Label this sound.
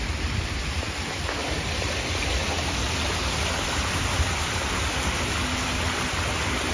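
waterfall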